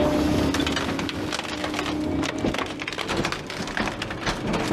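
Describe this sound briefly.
Rear-loader garbage truck's hydraulic packer blade crushing a slatted wooden frame in the hopper: wood cracking and splintering again and again over a steady hum from the truck.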